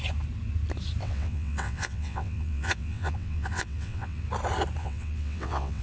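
Folding knife cutting garlic cloves on a wooden cutting board: irregular sharp taps of the blade on the board, over a steady low hum.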